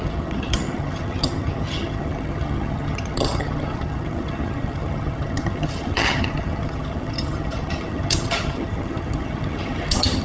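Metal tweezers prying the thin metal shielding cover off a Honor 10 smartphone motherboard: scattered small clicks and scrapes of metal on metal, the sharpest about six seconds in.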